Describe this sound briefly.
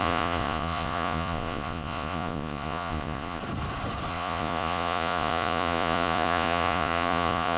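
Zürich tram running along street track, heard through an open side window: a steady rolling rumble of wheels on rails with a steady hum from the drive over it.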